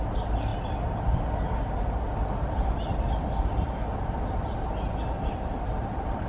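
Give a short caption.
Steady low rumble of a WDP-4D diesel locomotive and its express train approaching from a distance.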